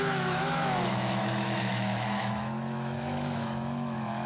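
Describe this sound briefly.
Mud-racing pickup truck's engine revving hard, its pitch climbing and dipping with the throttle.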